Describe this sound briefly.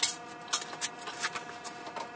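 Metal clanks and rattles from handling an aluminium-fin, copper-tube air-conditioner coil.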